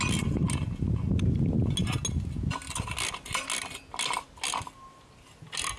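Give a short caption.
Socket ratchet wrench clicking rapidly in runs as a bolt is tightened down through a galvanized steel post base into a concrete slab, with short pauses between runs.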